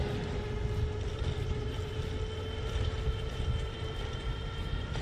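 Electric bike's motor whining at a steady pitch while riding, over a low rumble of wind on the microphone and road noise.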